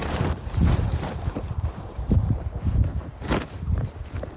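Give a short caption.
Footsteps and rustling through grass.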